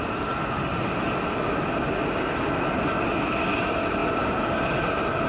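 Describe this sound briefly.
Distant Pacific National NR-class diesel-electric locomotives hauling a container train as it approaches. It is a low rumble with a steady high whine, growing slowly louder.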